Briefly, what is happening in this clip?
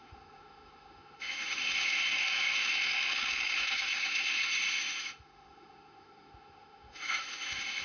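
Gouge cutting beads into a spinning ash spindle on a wood lathe.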